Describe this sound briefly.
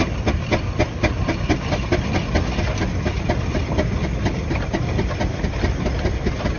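Steam engine running, its exhaust beating in a steady, quick rhythm.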